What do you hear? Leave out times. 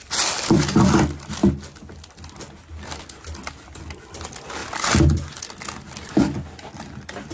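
Steel F-clamps being fitted and screwed down onto a stack of wooden boards, with metal clanks, knocks on the wood and paper crinkling. The sounds come in irregular bursts separated by quieter handling.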